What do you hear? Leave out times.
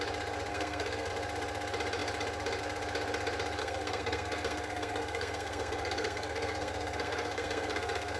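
Super 8 film projector running: a steady motor whir with a fast, even mechanical chatter from the film drive.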